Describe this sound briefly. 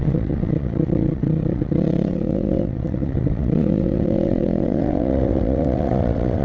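Enduro dirt bike engine ridden hard, its pitch climbing as it revs and dropping back again and again as the throttle is rolled off and gears change.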